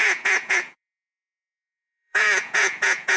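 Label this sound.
duck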